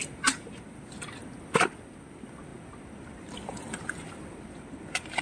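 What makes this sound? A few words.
water splash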